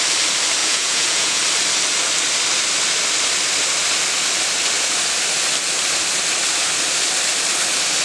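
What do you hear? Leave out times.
Steady rush of falling water splashing into a lake, an even hiss that does not change.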